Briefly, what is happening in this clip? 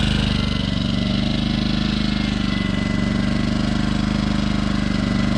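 Firman W01785 inverter generator's small engine running steadily at a low, even speed, its pitch dipping slightly now and then.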